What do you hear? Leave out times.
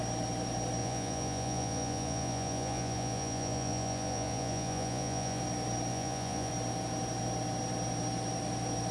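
A CNC router running with its spindle and dust extraction on: a steady machine drone with a constant high whine over a low hum.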